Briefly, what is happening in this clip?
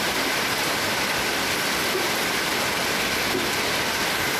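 Heavy rain pouring steadily onto paving, puddles and roofs, an even unbroken hiss.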